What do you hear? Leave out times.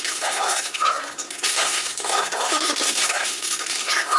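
Plastic snack packet crinkling and crackling as it is handled and opened.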